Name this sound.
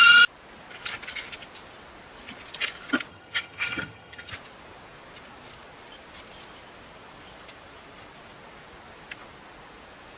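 rotary tool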